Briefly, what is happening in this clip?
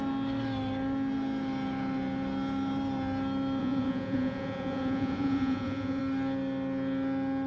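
Snowmobile engine running at steady high revs while the sled is ridden.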